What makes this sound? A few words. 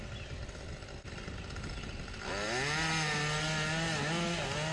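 chainsaw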